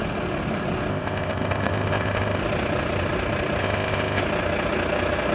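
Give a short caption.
Volvo B11RT coach's six-cylinder diesel running steadily, heard from inside the passenger cabin.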